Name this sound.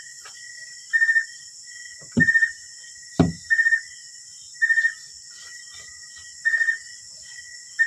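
chirp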